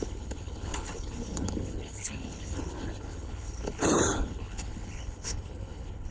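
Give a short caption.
Steady high insect chirring in the field.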